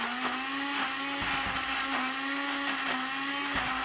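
Countertop blender motor starting up with a quick rise in pitch, then running steadily as it grinds a thick spice paste of chopped aromatics in oil with no water.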